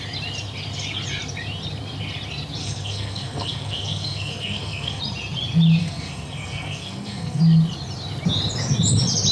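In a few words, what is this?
songbird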